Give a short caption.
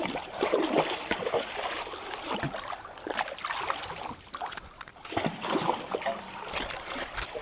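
Creek water splashing and sloshing around people wading and working at a log and brush clog with long-handled tools, over the steady rush of the stream. The splashes come in irregular surges, with an occasional sharp knock.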